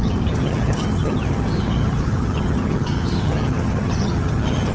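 Small birds chirping now and then over a low steady hum.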